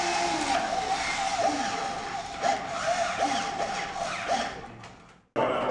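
Small electric drive motors of a wheeled robot running with a steady whine as it drives off. The whine fades and then cuts off abruptly near the end.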